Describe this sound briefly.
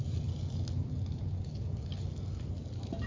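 Burgers sizzling faintly in a frying pan on campfire embers, with a few light clicks, over a low steady rumble.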